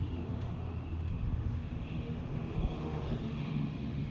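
Cessna 208 Caravan's single PT6A turboprop taxiing at low power: a steady propeller drone with a high turbine whine that slowly falls in pitch.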